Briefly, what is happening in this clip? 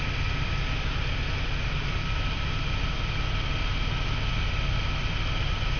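Helicopter in flight heard from inside the cockpit: steady, loud low rotor and engine noise, with a thin high whine above it.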